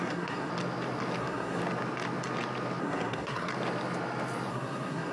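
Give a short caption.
Hand-turned camshafts and legs of a laser-cut plastic walker robot clicking and clattering lightly, with irregular small clicks over a faint steady hum.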